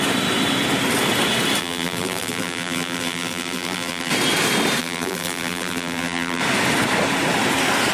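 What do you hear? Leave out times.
Steady rush of engine and road noise from a vehicle riding through city traffic.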